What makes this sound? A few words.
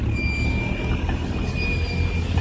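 tram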